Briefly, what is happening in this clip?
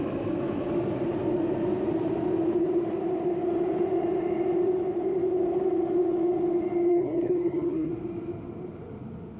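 Alstom Metropolis driverless metro train accelerating out of an underground station: electric traction motors whine, rising in pitch, over steady wheel and rail noise.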